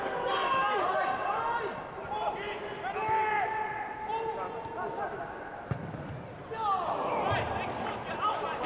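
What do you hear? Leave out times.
Football match sound with no crowd: players shouting to each other across the pitch over the occasional thud of the ball being kicked.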